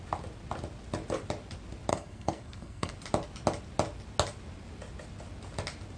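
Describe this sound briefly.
Fingers tapping and fretting on the neck of an electric bass guitar that has no strings, giving a stream of dry, irregular clicks and taps instead of notes.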